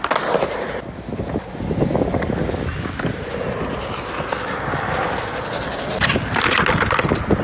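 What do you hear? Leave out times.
Skateboard wheels rolling over polished concrete, a steady rumble.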